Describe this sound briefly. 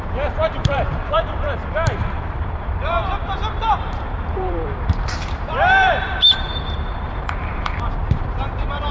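Players shouting and calling to each other during a football game, with the sharp knock of the ball being kicked now and then.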